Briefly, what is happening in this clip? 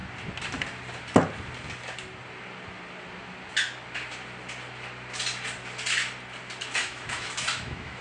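Scattered light clicks and taps of plastic phone parts being handled, with a denser run of clicks late on, over a faint steady hum. The parts are a Samsung Galaxy M31's back cover and plastic mid-frame.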